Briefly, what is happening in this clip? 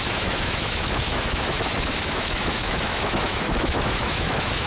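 Steady, loud wind buffeting the microphone of a camera on a moving kite buggy, mixed with the rumble of the buggy's wheels rolling over shingle, and a steady high hiss throughout.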